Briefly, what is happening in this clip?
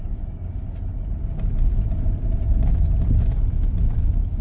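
Rexton Sports pickup driving off-road.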